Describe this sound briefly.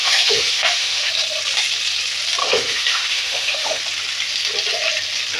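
Cut vegetables (bitter gourd, drumstick pieces, potato, pumpkin, brinjal, carrot) going into hot oil in a wok and sizzling steadily.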